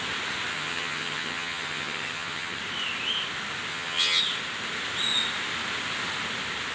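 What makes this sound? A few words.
parakeet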